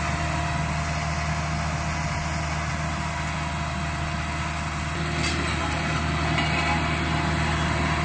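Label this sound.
road roller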